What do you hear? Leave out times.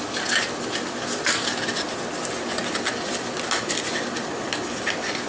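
Scattered small clicks and scratches of a plastic plant pot and potting mix being handled, as an orchid's root ball is pressed into and turned in the pot, over a faint steady room hum.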